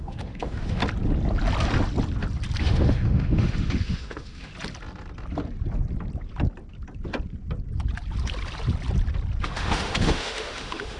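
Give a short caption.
Wind buffeting the microphone over choppy water, with small waves lapping and splashing against the side of a wooden boat.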